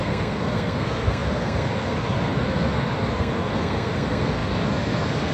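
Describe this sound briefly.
Steady roar of the Tulameen River in heavy flood: a deep, even rushing of fast, swollen water that does not let up.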